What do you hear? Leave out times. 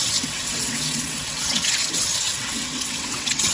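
Kitchen faucet running steadily into a stainless steel sink while hands work wet hair bundles under the stream, rinsing out conditioner; the splashing shifts unevenly as the hair moves through the water.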